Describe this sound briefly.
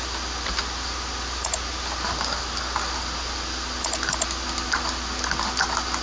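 Computer keyboard keystrokes and clicks at irregular intervals, singly and in quick clusters of two to four, over a steady low background hum.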